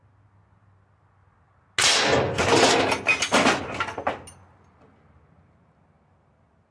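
Single shot from an AEA Terminator .357 big-bore PCP air rifle, a sharp report about one and a half seconds in. A few knocks and clanks follow over the next two seconds as the hit can of corn is knocked off the ledge.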